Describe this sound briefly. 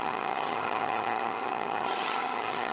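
Y81-130 hydraulic metal baling press with its power unit running steadily, a constant hum with a high whine.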